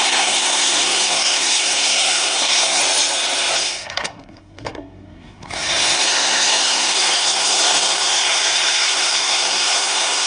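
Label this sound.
chain mortiser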